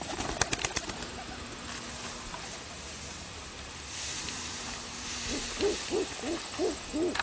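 Wings of a homing pigeon clapping and flapping in a quick run as it is thrown and takes off. A few soft, low, hoot-like sounds follow near the end.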